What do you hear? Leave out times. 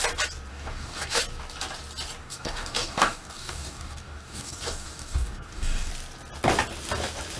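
Foil-wrapped trading-card packs and a cardboard box being handled on a table: scattered rustles, crinkles and light taps.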